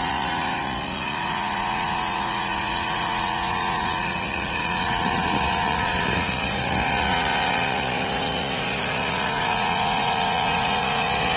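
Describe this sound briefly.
The small petrol engine of a backpack power sprayer running steadily at high speed.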